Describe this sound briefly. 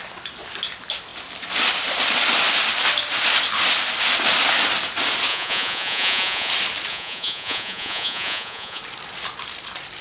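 Several puppies eating dry kibble from a stainless-steel feeding dish, with pellets and teeth clicking and rattling against the metal in a busy, uneven patter.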